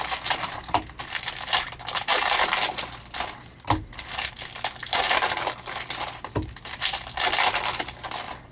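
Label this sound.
card pack wrapper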